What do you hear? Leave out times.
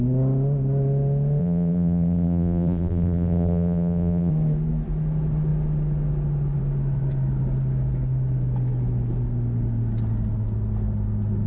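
Nissan Juke's turbocharged four-cylinder engine at full throttle on track, climbing in pitch through the gears.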